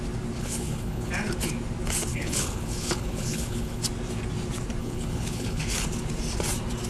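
Baseball trading cards being slid and flicked through by hand, one soft swipe after another, about two a second.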